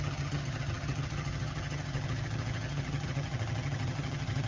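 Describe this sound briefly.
A Vyrus motorcycle's Ducati L-twin engine idling with a steady, pulsing beat.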